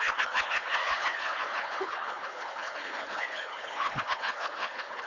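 Large audience laughing together, a dense crowd of many voices, swelling again about four seconds in.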